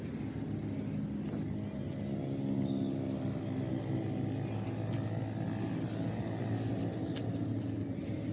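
An engine running steadily, getting a little louder about two and a half seconds in.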